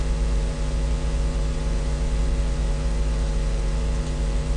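Steady electrical mains hum with a faint hiss underneath.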